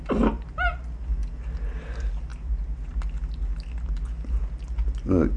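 Black-capped capuchin monkey eating: two short vocal sounds at the start, then a brief high-pitched squeak about half a second in, followed by quiet eating and handling clicks.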